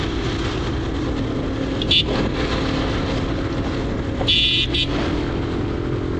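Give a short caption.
Sport motorcycle engine running at road speed, its hum rising and falling slowly in pitch, with wind and road noise. Loud vehicle horn honks cut through several times.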